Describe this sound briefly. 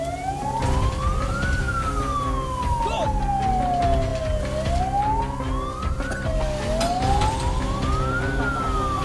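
An emergency siren wailing, its pitch sweeping up and down again and again.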